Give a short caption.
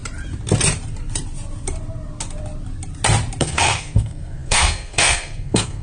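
Snap-fit plastic latches of a printer power-supply case cracking and clicking as the screwless case is pried open with pliers.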